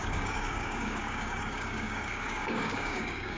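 Belarus tractor's diesel engine running steadily at low speed as the tractor creeps up onto a flatbed trailer, with one brief clunk about two and a half seconds in.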